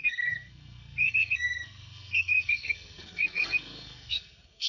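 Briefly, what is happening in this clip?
White-rumped shama (murai batu) singing.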